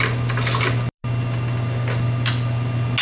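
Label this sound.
ratchet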